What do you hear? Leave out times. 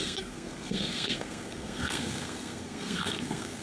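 Spatula folding thick sponge cake batter in a glass bowl: soft, wet swishes as it sweeps through the batter, with several light clicks where it knocks against the glass.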